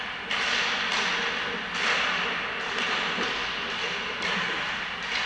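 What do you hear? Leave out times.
Ice hockey practice: skate blades scraping and carving across the ice in repeated swishes, with sharp clacks of sticks and pucks echoing in a large indoor rink.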